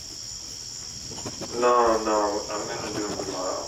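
Crickets chirping steadily in a fast, even pulse. About one and a half seconds in, a muffled voice-like sound rises and falls briefly over them.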